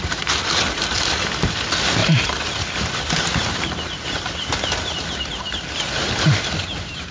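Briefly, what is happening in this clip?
Star apple leaves and twigs rustling and brushing as they are pushed aside, with a few dull thumps.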